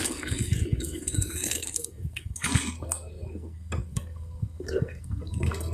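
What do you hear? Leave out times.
Steaming hot water poured from a plastic jug into a large metal pot of dye, splashing as it falls.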